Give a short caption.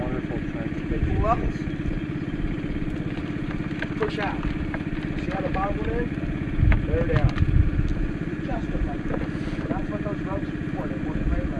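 An engine runs steadily in the background with a low hum.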